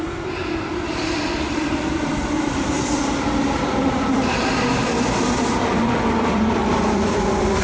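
Electric commuter train pulling into a station platform and slowing down, growing louder as it arrives. Its motors hum in low tones that slowly fall in pitch as it brakes, over a rumble of wheels on rail, with two brief high hisses partway through.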